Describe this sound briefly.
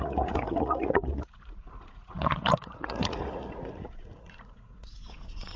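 Water splashing and sloshing at the surface.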